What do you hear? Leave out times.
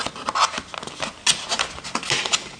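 Hands handling a cardboard gift box and its paper insert: scattered soft rustles, scrapes and light taps.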